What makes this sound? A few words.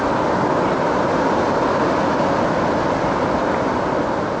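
river rapids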